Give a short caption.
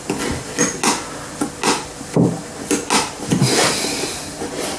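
Metal putty knife tapping and scraping in a timber window's glazing rebate as glazing compound is pressed in: a string of sharp, irregular clicks.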